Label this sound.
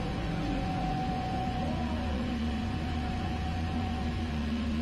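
boat engine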